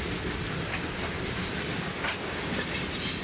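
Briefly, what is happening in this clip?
Loaded coal train's freight cars rolling steadily past, steel wheels clicking over the rail joints over a continuous low rumble.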